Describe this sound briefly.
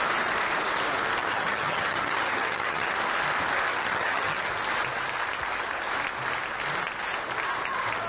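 Concert audience applauding.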